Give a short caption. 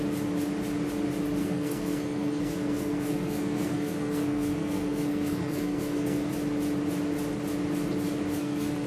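Steady mechanical hum of a running motor or fan, holding two low pitches without change, over a faint hiss.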